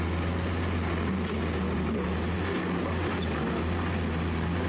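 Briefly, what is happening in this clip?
A hydraulic excavator's diesel engine running steadily under digging load.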